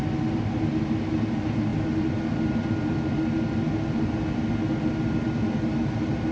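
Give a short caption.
Cabin noise of a Boeing 777-300ER in its climb after takeoff: the steady drone of its GE90 turbofan engines.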